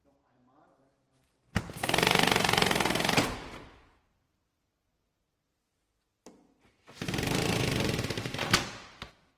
hosingen, centre d'intervention, signals and alarm sounds - hosingen, centre dintervention, blinds
This is the sound of the opening and closing of the blinds of the fire truck. They need to be opened to inspect the stored tools before the truck leaves to an operation.
Hosingen, Einsatzzentrum, Rollos
Das ist das Geräusch vom Öffnen und Schließen der Rollos des Feuerwehrwagens. Sie müssen geöffnet werden, um die geladenen Werkzeuge zu überprüfen, ehe der Wagen zu einem Einsatz fährt.
Hosingen, centre d'intervention, roulants
Ceci est le bruit de l’ouverture et de la fermeture des volets roulants sur le camion de pompiers. Ils doivent être ouverts afin d’inspecter les outils stockés avant que le camion ne parte en opération.
13 September 2011, ~12:00